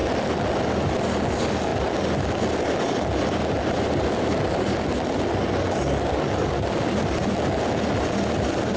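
Beehive fireworks (a tower of bottle rockets) firing en masse: a steady, dense roar of countless rockets launching and bursting at once, with no single bang standing out.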